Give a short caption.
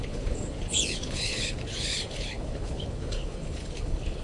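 Small birds feeding on seed on a snowy porch table.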